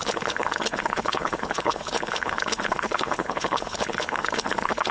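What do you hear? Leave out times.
Water at a steady boil: dense, even bubbling that does not change.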